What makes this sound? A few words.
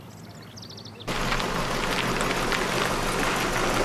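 car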